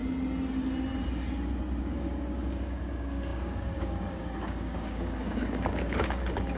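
Cat 313F tracked excavator's diesel engine running steadily under load with a faint hydraulic whine as it works a riddle bucket, and a short clatter about six seconds in.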